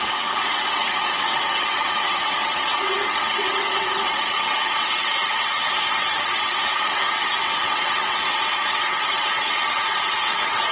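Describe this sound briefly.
Southern Railway S15 steam locomotive No. 847 arriving: a steady hiss of escaping steam for most of the time.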